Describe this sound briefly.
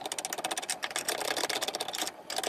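A hand screwdriver driving screws into the plastic rear grille of a Honeywell HT-900 fan: dense, irregular clicking and rattling of plastic.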